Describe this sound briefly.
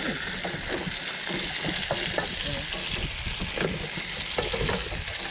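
Diced luncheon meat and vegetables sizzling steadily in hot oil in a frying pan, stirred and scraped around with a wooden spatula in repeated strokes.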